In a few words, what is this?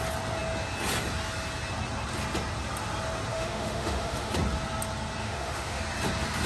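greenhouse door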